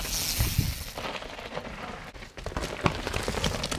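Mountain bike ridden fast down a rough dirt forest trail: tyres rolling and skidding over soil and roots, the bike and camera mount rattling with many short knocks, and wind rushing over the microphone in the first second or so.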